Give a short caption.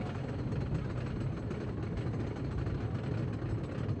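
Wooden roller coaster train being hauled up its chain lift hill: the lift chain runs under the car with a steady, rapid clatter of the anti-rollback ratchet.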